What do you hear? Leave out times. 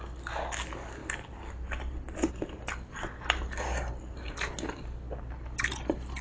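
A person chewing and biting crispy flour-battered fried tempe gembus, a string of small crunches and clicks.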